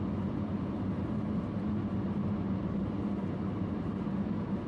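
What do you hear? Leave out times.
Car driving at steady speed: an even drone of tyre, road and engine noise with a steady low hum.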